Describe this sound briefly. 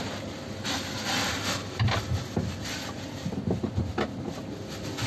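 Plastic bag rustling.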